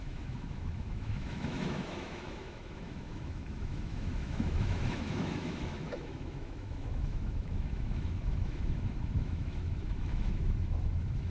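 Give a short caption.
Sea waves washing against the rocks of a breakwater, with wind buffeting the microphone as a heavy low rumble.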